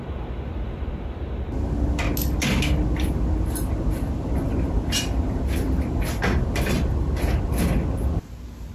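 Horizontal window blinds being tilted open with the plastic wand: a run of light clicks and rattles from the slats and tilt mechanism, with two sharper clacks, cutting off suddenly near the end.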